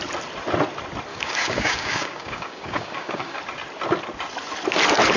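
Strong gusty wind buffeting the microphone over choppy water slapping against a small boat, with a louder burst of noise just after four and a half seconds in.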